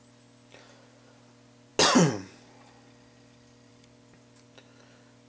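A man clears his throat once about two seconds in: a short, sudden cough-like sound whose pitch falls over about half a second. A faint steady hum runs underneath.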